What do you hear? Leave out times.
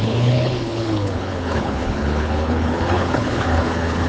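Peugeot 206 hatchback driven hard on loose dirt, its engine revving up and falling back repeatedly as it comes closer.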